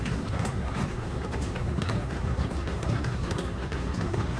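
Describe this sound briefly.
Steady rain falling, with many single drops tapping close by, over a low steady rumble. Birds call faintly in the background.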